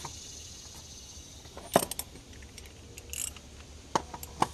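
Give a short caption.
Metal hand tools clicking and clinking against engine parts as a ratchet with socket and extension is handled. The clicks are scattered.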